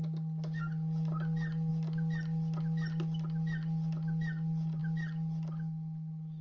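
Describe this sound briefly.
A single pipe of a home-built busker barrel organ sounding its first note.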